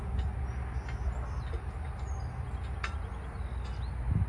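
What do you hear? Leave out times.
Metal crossing-gate fittings clinking a few times as they are handled and fitted onto the mast.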